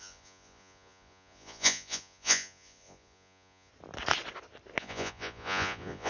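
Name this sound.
circuit breaker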